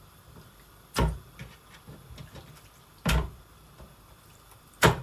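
Three heavy thumps about two seconds apart, with lighter knocks and clatter between them.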